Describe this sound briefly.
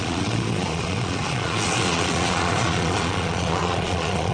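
Lockheed Martin F-35A Lightning II fighter jets taking off at full power, a loud continuous jet engine noise.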